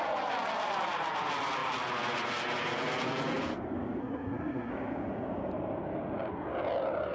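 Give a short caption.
Military jets climbing out after takeoff pass low overhead one after another, with loud jet engine noise. As each jet goes over.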